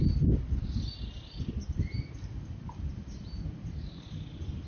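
Birds calling: short high chirps repeating every second or two over a low rumble. A few dull, heavy bumps in the first half second are the loudest sounds.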